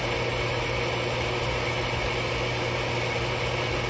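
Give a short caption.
A machine running steadily: an even low hum with a thin high whine above it.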